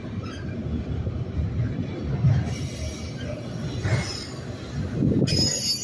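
Freight train of autorack cars rolling past, with a steady low rumble of steel wheels on the rails. About five seconds in comes a brief high metallic squeal of wheels on rail, the loudest moment.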